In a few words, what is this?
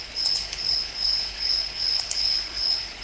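mouse click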